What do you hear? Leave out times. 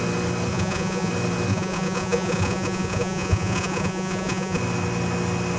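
Steady machinery hum of equipment in a missile silo, with several held tones.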